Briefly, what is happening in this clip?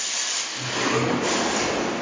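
Cincinnati V-CNC500 vertical machining centre running through its cycle, with rising and falling drive whines as the axes traverse over a steady pulsing machine hum.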